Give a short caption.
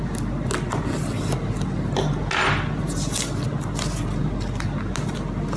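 Clear plastic shrink wrap being torn and peeled off a smartphone box.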